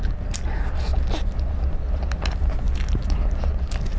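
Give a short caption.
Close-miked chewing and biting of a flaky pastry, with many short crisp crackles as the layers break, over a steady low hum.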